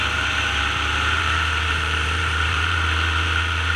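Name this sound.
paramotor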